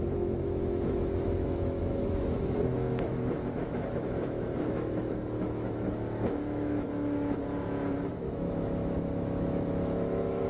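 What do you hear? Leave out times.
Stock car's V8 engine heard from inside the cockpit at speed.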